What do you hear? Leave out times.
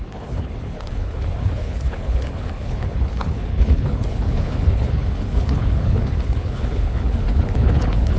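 Strong wind buffeting the microphone: a loud, gusting low rumble.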